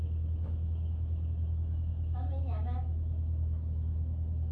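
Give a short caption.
A steady low hum runs throughout.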